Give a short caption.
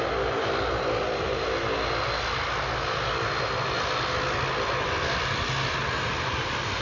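Jet airliner engines running steadily with a whine of several held tones as a FedEx cargo jet moves past on the airfield.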